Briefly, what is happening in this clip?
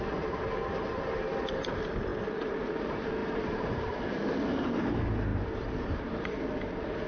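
Steady riding noise from a moving bike.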